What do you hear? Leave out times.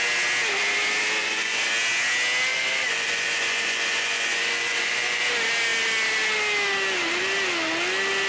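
Racing sportbike engine running hard at high revs, its pitch rising and falling smoothly and steadily.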